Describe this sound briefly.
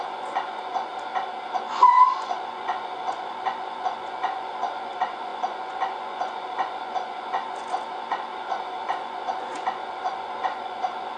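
Simulated diesel truck engine idling from the RC truck's MFC-03 sound unit.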